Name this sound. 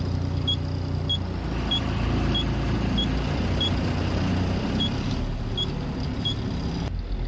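truck engine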